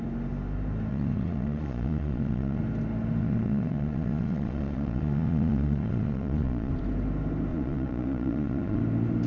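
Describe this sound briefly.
Car engine and road noise from a car driving on a town street, mostly low in pitch.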